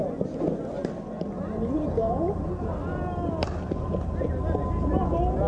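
Indistinct chatter of several people talking and calling at once around a softball field, over a low wind rumble on the microphone. A single sharp crack comes about three and a half seconds in.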